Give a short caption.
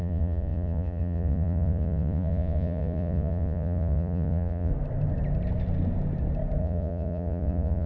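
Ambient drone soundtrack of a video artwork: a steady low rumble with several held tones layered over it, slowly swelling and easing.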